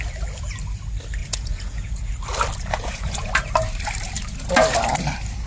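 Water trickling and dripping in muddy shallows. Around the middle come a few sharp knocks, the loudest about four and a half seconds in, fitting a caught fish being put into a metal pot.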